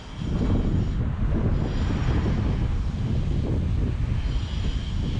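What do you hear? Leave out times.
Outdoor street noise.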